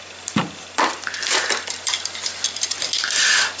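Potatoes and kitchenware being handled on a table: a few separate knocks, then from about a second in a quicker run of small clicks, clinks and rattles.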